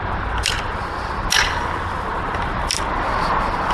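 Sharp metallic clicks from the action of a Werndl Model 1867/77 rifle being handled, its hammer and rotating drum breechblock: three clicks about a second apart, the third doubled, and a fainter one near the end.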